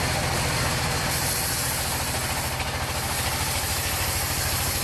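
A sawmill's engine running steadily with a fast, even low pulse, driving the band saw. About a second in, a high hiss joins it as the blade runs through the log.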